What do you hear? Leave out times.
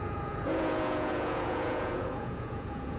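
Freight locomotive horn sounding a chord of several steady tones.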